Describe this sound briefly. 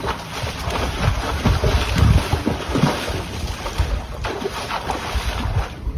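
Pool water splashing and sloshing as a dog thrashes and plunges in a swimming pool, with wind rumbling on the microphone.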